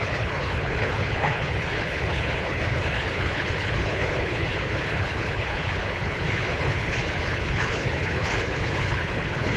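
Freight train of tank cars rolling past: the steady noise of steel wheels running on rail, with some clatter over the rail joints.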